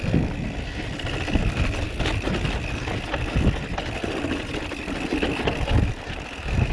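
Mountain bike ridden over a rough dirt trail: a steady rumble of tyres on the ground with irregular knocks and rattles of the bike over bumps.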